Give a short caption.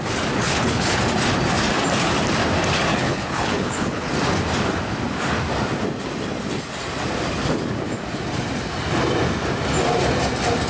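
Canadian Pacific double-stack container train passing close by, its well cars' steel wheels clattering rhythmically over the rail joints.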